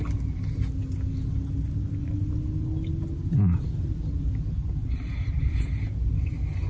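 A person biting into and chewing a fried-chicken biscuit sandwich with mouth closed, with one short appreciative 'mm' about three and a half seconds in, over a steady low rumble.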